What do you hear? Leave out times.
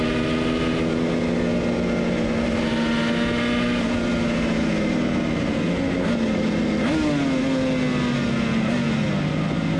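Yamaha TZR250 1KT two-stroke parallel-twin engine pulling hard on track, heard from the rider's seat over rushing wind. The revs hold high and steady for long stretches, and a few times climb and drop sharply as the rider changes gear.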